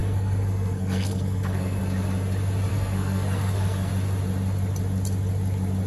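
Warn VR8 electric winch motor running steadily under power on the truck's front winch mount, with a steady hum and whine, then stopping abruptly near the end.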